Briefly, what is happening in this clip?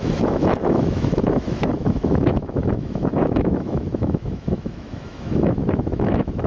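Wind buffeting the microphone in uneven gusts over a Kubota HST tractor running as it clears deep snow.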